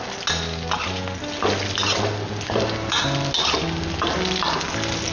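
A metal wok spatula scraping and knocking against a steel wok, two to three strokes a second, as garlic and fried chicken pieces are stir-fried in a little hot oil, with the oil sizzling underneath.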